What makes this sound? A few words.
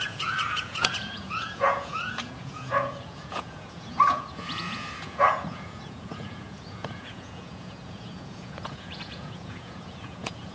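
dog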